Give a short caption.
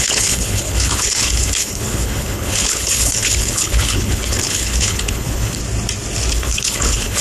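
Plastic crinkling and rustling in short, irregular bursts, over a low steady hum.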